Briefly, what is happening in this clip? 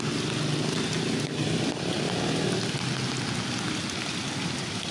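Steady rain falling on forest foliage: a continuous hiss with scattered raindrops ticking sharply on nearby leaves and branches.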